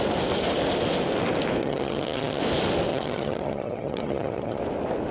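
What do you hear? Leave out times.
Wind rushing over a helmet-mounted camera's microphone as a mountain bike rolls fast down a dirt trail, with tyre noise on the dirt and a few sharp clicks and rattles from the bike.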